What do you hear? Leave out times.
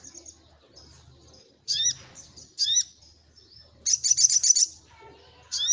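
Sogok ontong bird singing.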